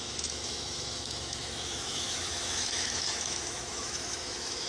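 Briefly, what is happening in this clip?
1:20.3 scale model of the Galloping Goose railcar running along garden railway track: its motor and gearing whir steadily, and its wheels give scattered clicks at the rail joints.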